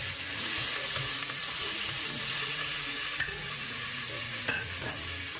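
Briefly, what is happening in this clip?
Mustard seeds, cumin, curry leaves and dried red chillies sizzling in hot oil in a pot, the spice tempering for a curry.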